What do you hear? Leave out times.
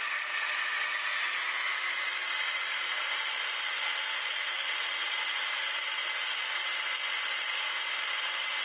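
Hypneumat MH-1002 two-spindle drilling head running steadily on its test stand during its final assembly test.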